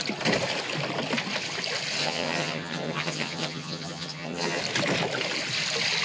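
Lake water lapping and splashing irregularly against the hull of a drifting boat, over a steady low hum.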